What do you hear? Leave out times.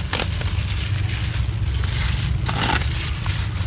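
Plastic food-handling glove and aluminium foil tray crinkling and rustling as a gloved hand rubs marinade into raw pig legs, with scattered small clicks over a steady low hum.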